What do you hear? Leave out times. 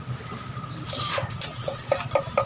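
Light wooden clicks and taps as bamboo tubes and a thin bamboo stick are handled on a wooden stool.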